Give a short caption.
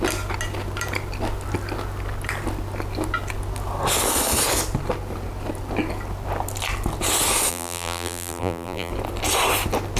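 Close-up eating of jjolmyeon noodles with chopsticks.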